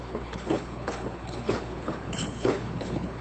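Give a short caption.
Footsteps with the knocks and rattles of a heavy toolbox being carried, an uneven run of knocks.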